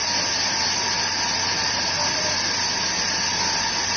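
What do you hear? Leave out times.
A steady, loud hiss with a faint constant hum under it, and faint voices now and then.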